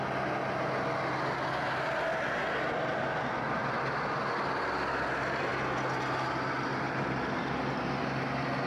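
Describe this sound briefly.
Antique Brockway trucks driving past in a convoy, a steady engine drone with tyre and road noise.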